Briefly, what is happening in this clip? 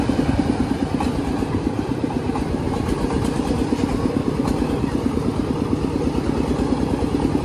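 Stationary diesel engine of a homemade tractor running with a fast, even chugging.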